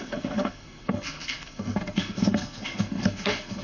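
Handling noise as fingers fit a thin shim and the saddle into a guitar bridge's saddle slot: irregular small clicks, taps and rubbing, with sharper clicks about a second in and near the end.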